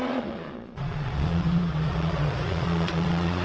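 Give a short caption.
Jeep engine revving up and down in repeated bursts as it crawls up a steep rock ledge.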